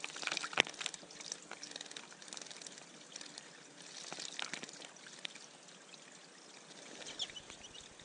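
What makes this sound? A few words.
bird bathing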